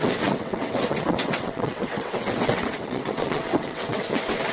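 Passenger train running along the track, heard from aboard a coach: a steady rumble with wheels clicking over rail joints, and a faint steady whine coming in about halfway through.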